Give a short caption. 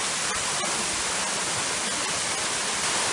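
Waterfall pouring into a rocky plunge pool: a steady, even rushing hiss that does not change.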